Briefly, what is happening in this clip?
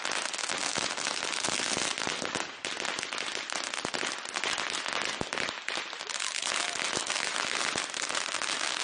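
Several ground firework fountains spraying sparks, giving a dense, rapid crackling with no break.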